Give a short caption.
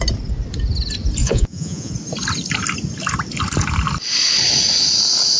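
Camp cooking of instant noodles in short cut-together bits.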